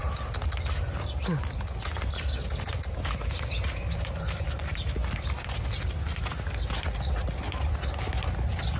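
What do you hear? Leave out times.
Zebu cattle and a person walking on a sandy dirt track: an uneven patter of hoof and foot steps over a steady low rumble.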